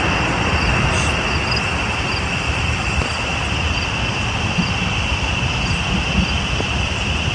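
Night insect chorus: a steady, unbroken high-pitched trill, with fainter short chirps above it at uneven intervals, over a low background rumble.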